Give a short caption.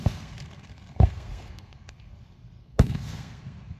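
Aerial fireworks display.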